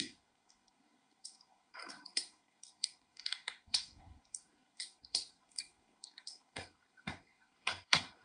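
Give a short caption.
Plastic model kit parts and runner being handled, giving a long series of sharp plastic clicks and snaps.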